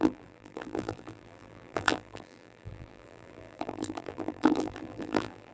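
Irregular small clicks and taps of hands handling wire leads and small parts on a wooden workbench, in uneven clusters with short pauses between.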